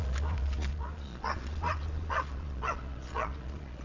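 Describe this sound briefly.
Small dogs, the owner's Yorkshire terriers, yapping rapidly many times over the steady idle of a Yamaha Wolverine RMAX's parallel-twin engine.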